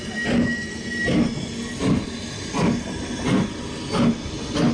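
Steam locomotive chuffing: a steady run of exhaust beats, about seven of them, roughly one every 0.7 s, over a continuous steam hiss.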